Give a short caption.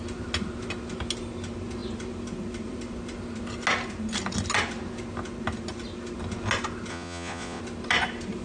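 A metal table knife clicking and scraping against a roasted marrow bone and a ceramic plate.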